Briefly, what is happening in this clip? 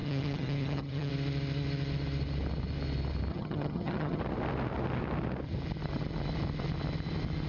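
Electric motors and spinning propellers of an FPV multirotor drone, heard from its onboard camera as a loud, steady drone-like hum that shifts a little in pitch with the throttle.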